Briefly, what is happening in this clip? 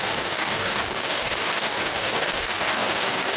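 Steady rain: an even hiss with scattered sharp drop ticks.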